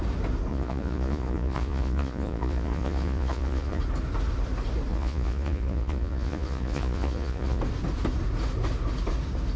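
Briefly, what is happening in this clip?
Passenger train rolling along the track, heard from the back of the train: a steady low rumble with wheels clicking over rail joints.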